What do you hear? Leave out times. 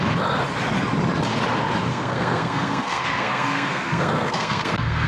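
Ice hockey skate blades scraping and carving on rink ice during play, with occasional sharp clacks.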